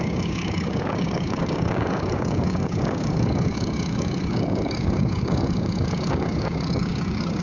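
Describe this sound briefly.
Passenger train running, heard from on top of a carriage: a loud, steady rumble with continuous rattling of the wheels and cars on the rails.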